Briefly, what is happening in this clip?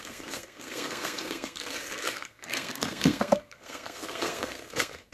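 Brown kraft paper packaging crinkling and rustling in the hands as a parcel is unpacked, in irregular bursts with short pauses.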